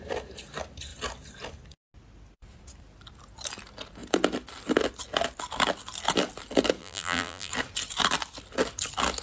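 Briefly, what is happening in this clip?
Hard clear ice being bitten and chewed close to the microphone: many sharp cracks and crunches in quick succession.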